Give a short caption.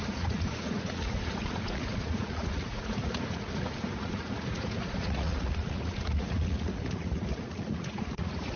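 Burgers frying in butter in a pan over a wood fire: a steady sizzle with the fire crackling beneath, and a few low bumps.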